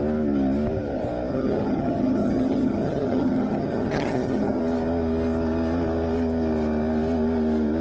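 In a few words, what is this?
ATV engine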